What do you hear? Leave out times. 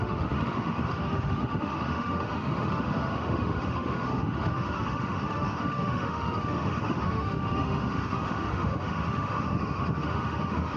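Steady engine and road noise heard from on board a moving vehicle, with a constant high whine running through it.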